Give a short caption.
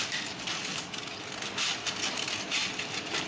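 Metal scissors cutting black chart paper, with irregular runs of snips, and the sheet rustling and crinkling as it is turned and handled.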